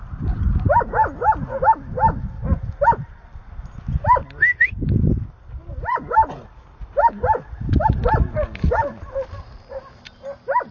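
Dog barking in quick runs of short, pitched barks, each rising and falling, with a low rumble underneath that comes and goes.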